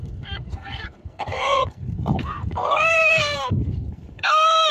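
A rooster crowing, with shorter clucking calls before it; the loudest, longest calls come about two and a half seconds in and again near the end.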